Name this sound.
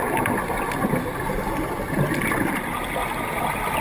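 underwater bubbles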